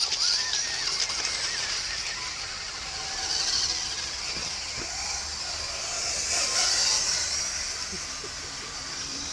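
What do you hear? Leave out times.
Electric motors and geartrains of scale RC crawler trucks whining as they drive through mud, rising and falling with the throttle, with voices talking in the background.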